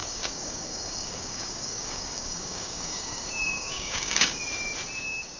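Rainforest ambience: a steady high drone of insects, with a few short thin whistled bird notes past the middle and one brief sharp crackle about four seconds in. It fades near the end.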